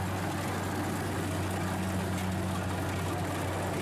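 Kubota DC-70 rice combine harvester running steadily under load as it cuts and threshes rice: a constant low drone from its diesel engine and threshing machinery.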